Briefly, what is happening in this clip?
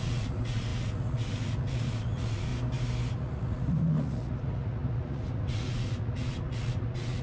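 Air-powered HVLP spray gun hissing in many short trigger pulls and a few longer ones while spraying primer, over a steady low hum.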